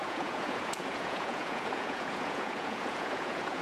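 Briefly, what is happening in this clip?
Shallow mountain stream rushing and splashing over rocks, a steady, unbroken noise. A few faint sharp clicks are heard over it now and then.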